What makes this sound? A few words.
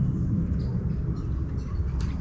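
bird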